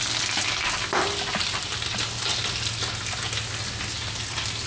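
Bacon strips sizzling and crackling in a frying pan, with one sharper pop about a second in. A faint steady low hum sits under it from about two seconds in.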